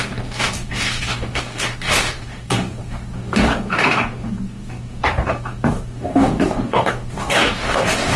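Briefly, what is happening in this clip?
Plastic bag crinkling and many small foam balls clicking and tumbling as they are poured from the bag into a plastic Nerf blaster hopper.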